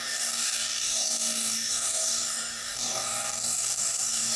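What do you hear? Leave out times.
Bosch electric drill spinning a wire wheel brush against a rusty metal plate to strip the rust: a steady motor whine under a hissing scrub of wire bristles on metal, swelling and easing as the plate is pressed and moved.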